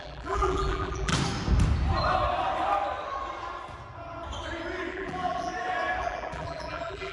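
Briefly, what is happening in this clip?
Players and spectators calling and shouting in a large gymnasium during a volleyball rally, with the sharp knocks of the ball being hit scattered through.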